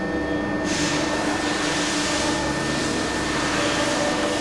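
Steady fan-like whirring with a constant hum underneath; a brighter hiss joins about a second in and holds.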